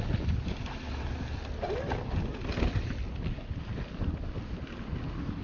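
Wind buffeting the microphone as a mountain bike rolls downhill on a gravel and dirt trail, tyres rumbling over the surface with frequent small knocks and rattles.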